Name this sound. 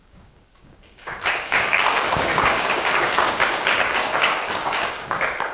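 applause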